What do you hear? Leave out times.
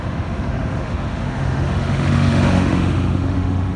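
Wind rumbling on the microphone, with a motor vehicle passing close by.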